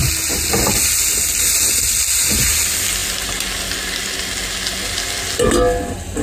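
Chopped vegetables sizzling steadily in coconut oil in a pan on a portable stove. There is a sharp clank right at the start and a louder one near the end.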